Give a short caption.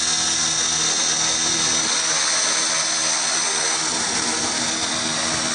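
Align 450-size electric RC helicopter, built as a Hughes 300 scale model, hovering: a steady high-pitched whine from the electric motor and gears over the whoosh of the spinning main rotor.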